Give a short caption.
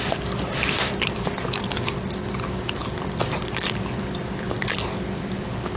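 Cat chewing treats.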